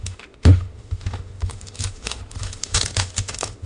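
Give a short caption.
Fingernails tapping and clicking on a small cardboard lipstick box as it is handled and opened, with crackling of the packaging.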